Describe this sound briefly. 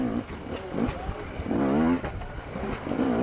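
Enduro motorcycle engine, close to the microphone, revving up and down again and again in short throttle bursts as the bike is worked over tyres and rocks.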